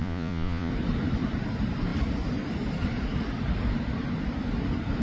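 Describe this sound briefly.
Steady city road traffic: car and truck engines running with a constant low rumble.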